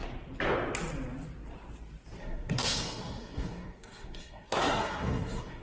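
A few sharp knocks echoing in a large sports hall, the two loudest about three and five seconds in.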